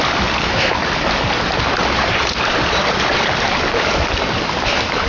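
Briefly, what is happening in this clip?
Footsteps on a wet stone path, light taps scattered over a steady rushing noise.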